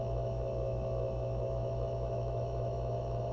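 Watchmaker's lathe motor running at a steady speed, giving a steady hum with a whine.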